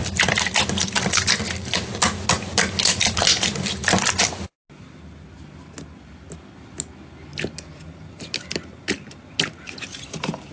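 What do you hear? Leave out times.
Hands pressing and kneading slime, making rapid small clicking pops as air pockets burst.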